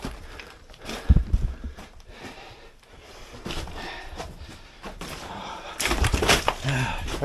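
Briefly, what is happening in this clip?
People scrambling over loose rock and old mine timbers: scuffing footfalls and knocks at irregular intervals, with a few louder thumps, and faint voices now and then.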